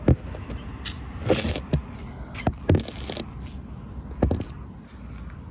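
Phone knocking and scraping against window glass while held up to it: several sharp knocks and rubbing scrapes over a low, steady background rumble.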